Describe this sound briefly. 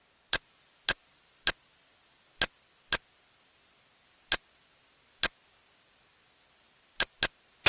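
Interface navigation clicks from a Kodi media-centre menu.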